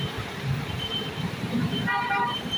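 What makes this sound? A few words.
road traffic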